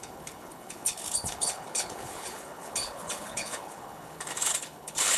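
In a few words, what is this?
wick holder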